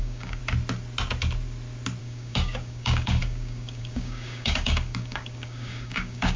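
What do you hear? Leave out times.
Computer keyboard keys pressed in scattered single clicks and short quick clusters, not continuous typing, over a steady low hum.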